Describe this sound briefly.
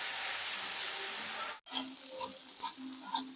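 Chopped chili and shallot spice paste sizzling in hot oil in a wok while it is stirred with a metal spatula.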